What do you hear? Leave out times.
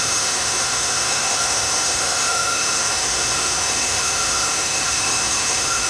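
KitchenAid stand mixer motor running steadily, turning the stainless steel pasta roller attachment as a sheet of pasta dough feeds through the rollers.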